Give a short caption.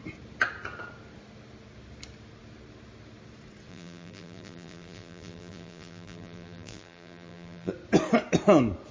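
Aerosol carburetor cleaner hissing in short sprays into the metal float bowl of a Honda GCV160 lawnmower carburetor, with light clinks of the bowl and the rubbing of a rag.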